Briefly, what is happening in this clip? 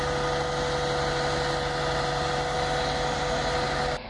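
Heavy diesel engine of the heavy-haul equipment moving a 16-inch gun barrel, running at a steady speed with a constant hum.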